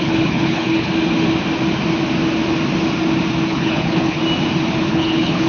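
Interior noise of a Delhi Metro train carriage: a steady rumble with a constant low hum running under it.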